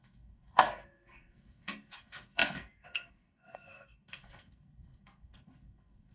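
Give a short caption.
Scattered metallic clicks and clanks of a wrench with a pipe extension being fitted and worked on the camshaft sprocket bolts of a Subaru EJ257 boxer engine, with a few louder knocks and a short metallic ring.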